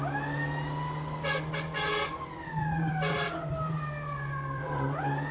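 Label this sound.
siren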